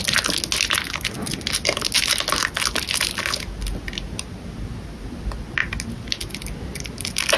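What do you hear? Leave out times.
Soaked, mushy Bio Mio bio-soap bar being lathered, with wet crackling and squishing of thick foam.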